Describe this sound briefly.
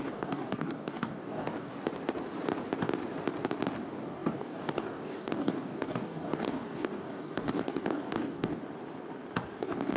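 Aerial fireworks going off: a dense, rapid run of bangs and crackles from shells launching and bursting, with no real pause.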